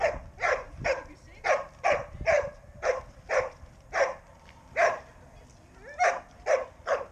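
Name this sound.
dog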